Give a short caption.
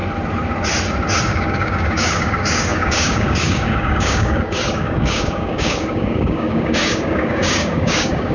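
GE U18C diesel-electric locomotive, with its V8 diesel engine, running as it hauls a rake of grain hopper wagons slowly past.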